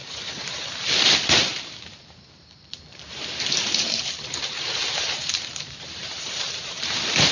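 Oil palm fronds and undergrowth rustling as they are dragged and handled with a long harvesting pole, with two loud swishing thumps, about a second in and near the end.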